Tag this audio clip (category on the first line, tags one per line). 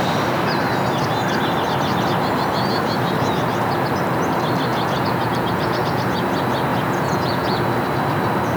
Soundscapes > Urban
ambience
cars
city
field-recording
neighborhood
noise
people
soundscape
street
town
traffic
urban